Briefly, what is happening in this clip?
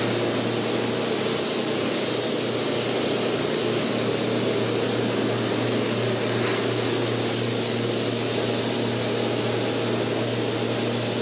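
Gravity-feed compressed-air paint spray gun hissing steadily as base coat is sprayed, over a steady low hum.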